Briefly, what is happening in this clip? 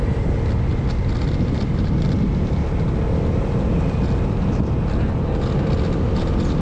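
Motorcycle engine running at a steady riding speed, with wind rushing over the microphone.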